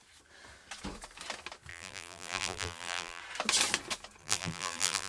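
Handling noises of a thin electrical cable being fed through a boat locker: scattered clicks, knocks and rustling, with a short scraping rush just before three and a half seconds in.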